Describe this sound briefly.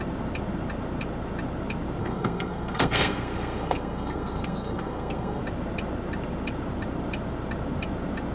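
Steady low truck engine hum with a fast, regular ticking like a turn-signal or hazard-flasher relay.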